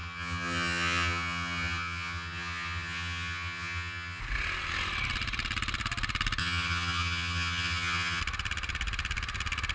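Quad bike engine running and revving up and down through mud, with clattering and scraping. A sharp knock about seven and a half seconds in.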